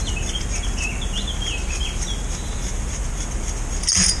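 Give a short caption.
Metal clinks and taps of a crankcase-splitter tool being handled and positioned on a Honda NSR 125 R engine's crankcase.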